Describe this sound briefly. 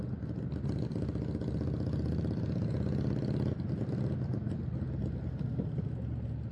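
Motorcycle engine running while riding.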